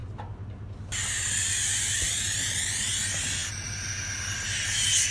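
Barn owl nestlings giving a loud, harsh defensive hiss as they are handled in their hay-bale nest. It starts suddenly about a second in, eases slightly about three and a half seconds in, and cuts off just before the end.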